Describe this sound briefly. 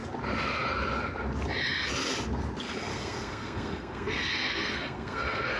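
A person breathing hard through the mouth: about five heavy, noisy breaths in and out.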